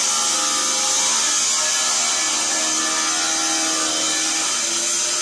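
A power tool running steadily off-camera: a strong high hiss over a hum whose pitch shifts a little about halfway through.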